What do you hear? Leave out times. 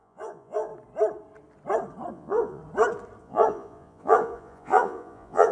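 A dog barking, about a dozen short barks in a steady run.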